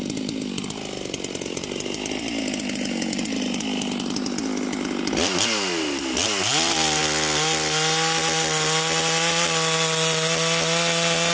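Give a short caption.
Neo-tec NS892 two-stroke chainsaw cutting rounds off a log at full throttle.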